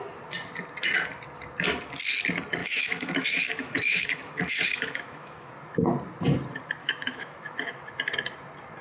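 Socket ratchet wrench clicking through five back-strokes, a bit more than half a second apart, while loosening the center bolt of a steel core chuck. About five and a half seconds in come two dull knocks as the wrench is set down, then faint light metal ticks.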